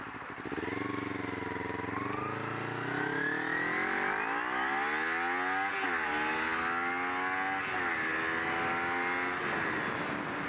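Kawasaki Ninja 250R's parallel-twin engine accelerating away from a stop. Its pitch climbs steadily, dips sharply twice as it shifts up, then holds steady at cruising speed, with wind rushing over the helmet camera.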